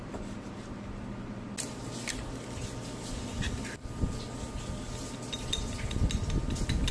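Chopsticks beating a raw egg in a porcelain bowl, heard as a quick run of light clicks against the bowl over the last two seconds or so. A few separate sharp clicks and knocks on the dishware come earlier, about one to four seconds in.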